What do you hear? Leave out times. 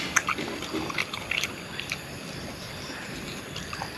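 A person chewing and gnawing on a grilled pork rib close to the microphone.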